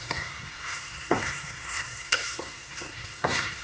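Metal spoon stirring and scraping flat beans (chikkudukaya) frying in oil in a stainless steel pan, over a soft sizzle. Three sharper scrapes come about a second apart, the first just over a second in.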